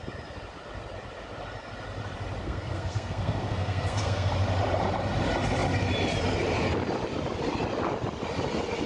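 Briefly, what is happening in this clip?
An express train hauled by a WDP4 diesel-electric locomotive passes at speed.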